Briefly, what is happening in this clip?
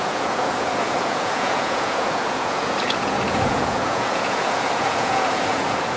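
A person blowing steadily and softly into a tinder bundle around a smouldering friction-fire coal, coaxing the ember toward flame.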